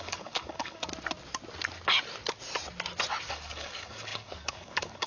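Crisp bites and chewing of raw guava fruit: a run of short sharp crunches, the loudest about two seconds in.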